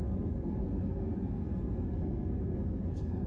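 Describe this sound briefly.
Airbus A320neo jet engines spooling up to takeoff thrust, heard from the cabin over the wing.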